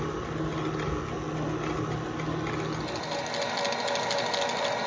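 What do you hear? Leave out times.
KitchenAid Ultra Power stand mixer running, its wire whisk beating softened cream cheese in a stainless steel bowl.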